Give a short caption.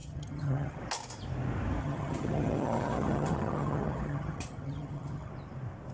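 Sharp clicks and snaps of a live mud crab's shell and legs being pulled apart by hand over a steel basin.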